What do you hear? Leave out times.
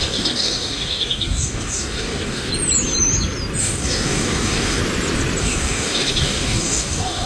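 Wild birds chirping and trilling, many short calls overlapping, over a steady low wash of lake water.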